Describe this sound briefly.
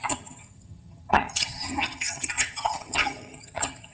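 Close-miked wet chewing and mouth sounds from someone eating sushi: a quick, irregular run of sharp, wet clicks and smacks.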